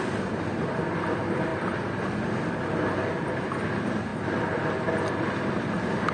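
Loud, steady mechanical rumble in the background throughout. About six seconds in come a couple of small metallic clicks as a wing nut is turned onto a bolt in a wooden block.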